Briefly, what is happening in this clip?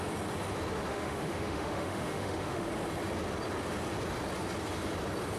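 Freight train of tank cars rolling past: steady rumble of steel wheels on rail with a rhythmic clickety-clack.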